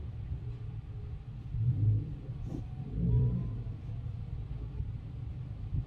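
Steady low rumble that swells twice near the middle.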